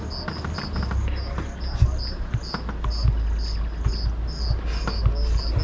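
Insects, crickets by the sound of it, chirping in a quick, steady pulse of short high chirps, about four a second, over a low rumble.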